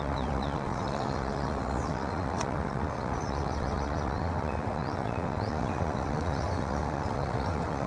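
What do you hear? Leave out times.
Steady low drone of a parked Colas Rail Class 70 diesel locomotive idling.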